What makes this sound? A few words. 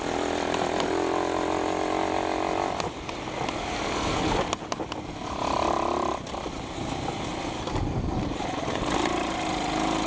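vehicle engine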